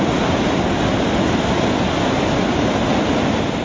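A flood-swollen river rushing through rapids at a falls: a loud, steady rush of churning water that begins to fade right at the end.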